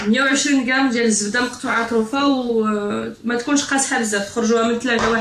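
A woman talking almost without pause, with two short knocks at the very start.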